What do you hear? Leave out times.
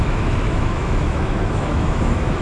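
A car being driven: a steady low rumble of engine and tyres on the road.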